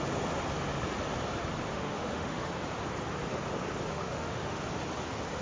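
Steady wash of surf, with small waves running up and draining back on the sandy shore.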